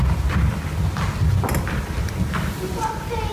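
A run of irregular knocks and thuds, about two or three a second, the sharpest right at the start and about one and a half seconds in, with faint voices underneath.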